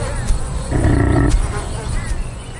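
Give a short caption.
Wildlife ambience.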